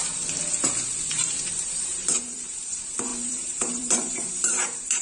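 Ghee sizzling steadily in a kadhai as a tadka of spices and chilli powder fries, with a spatula stirring and scraping through it and knocking sharply against the pan about six times.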